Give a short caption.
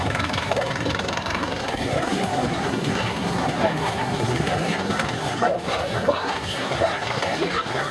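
A vehicle engine running steadily, with people talking over it.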